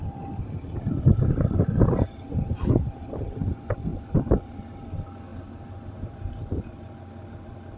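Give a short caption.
GE UM12C diesel-electric locomotive engine idling steadily with a held hum.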